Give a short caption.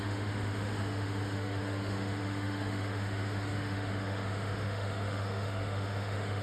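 Allis-Chalmers farm tractor engine running hard under load as it pulls a weight-transfer sled, a steady low drone.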